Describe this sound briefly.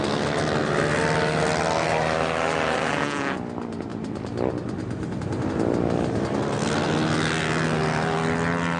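Racing ATV and motorcycle engines revving hard, their pitch climbing and dropping as the riders accelerate, shift and pass. Several shots are spliced together, so the engine sound changes abruptly a few times.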